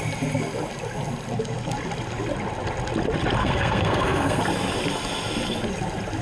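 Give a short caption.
Scuba diver breathing through a regulator underwater.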